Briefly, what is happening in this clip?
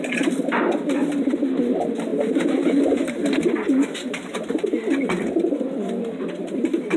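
Homing pigeons cooing in their loft, many low warbling coos overlapping into a continuous sound, with a few sharp knocks now and then.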